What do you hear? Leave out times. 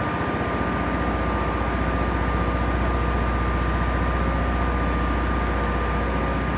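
Caterpillar generator set's engine running steadily: a constant loud drone with a steady high whine over it.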